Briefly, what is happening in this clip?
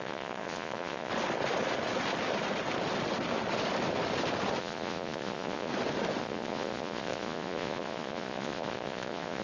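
Iceboat's steel runner blade skating fast over clear ice: a loud, steady, dense crackling hiss.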